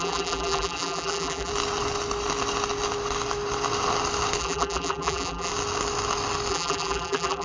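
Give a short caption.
Stick-welding arc of a 6010 electrode at 90 amps crackling steadily while a vertical-up hot pass is run on plate, with a steady hum underneath.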